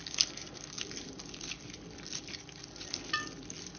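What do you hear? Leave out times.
Raw minced-meat mixture squishing and smacking between bare hands as a meatball is pressed closed around a cooked egg: a run of irregular small wet clicks.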